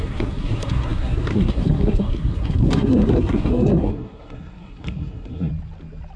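Boat sounds on the water: a loud rushing, buffeting noise for about four seconds, then a drop to a quieter steady low hum with a few sharp knocks.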